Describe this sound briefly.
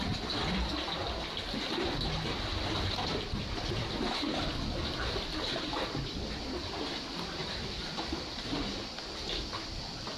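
Sea water sloshing and splashing around kayaks inside a sea cave, with irregular splashes from paddle strokes and water slapping the hulls and rock.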